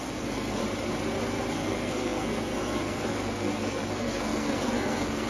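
Portable bandsaw sawmill's small gas engine running steadily while the band blade cuts along a white oak log.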